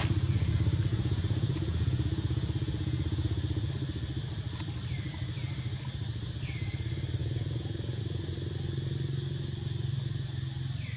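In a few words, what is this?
vehicle engine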